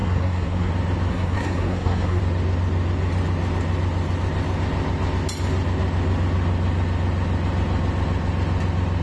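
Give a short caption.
Steady low drone of heavy running machinery, an even pitched hum that does not change.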